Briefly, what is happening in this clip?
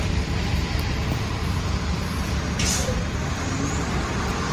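Street traffic on wet, slushy pavement.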